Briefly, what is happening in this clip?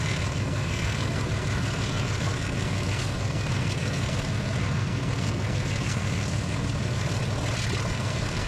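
ALCO HBU-20 diesel locomotive engine running steadily with a rapid, low chugging beat.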